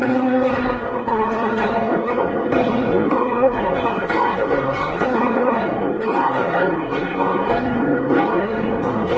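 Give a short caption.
Church bells swung full circle and ringing together as a four-bell peal tuned to a Westminster chord.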